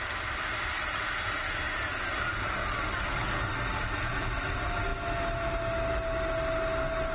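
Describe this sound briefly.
The onboard jet engine of a radio-controlled Aermacchi MB-339 model in flight, heard from inside the model's cockpit: a steady rush of engine and airflow with a high whine.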